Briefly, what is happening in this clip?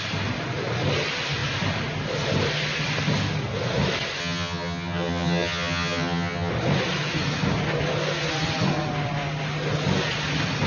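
Automatic packaging machine with a multihead weigher running.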